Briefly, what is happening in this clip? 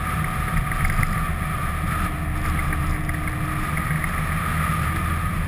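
Vehicle driving steadily on a winding mountain road: a low engine drone mixed with rushing wind and road noise on an outside-mounted action camera's microphone.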